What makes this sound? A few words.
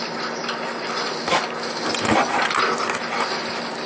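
tablet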